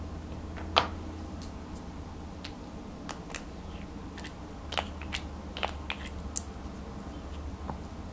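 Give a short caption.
Plastic spoon crushing and stirring crumbled pink makeup powder and glitter in a glass baking dish, with scattered sharp clicks and taps, some in quick clusters, over a low steady hum.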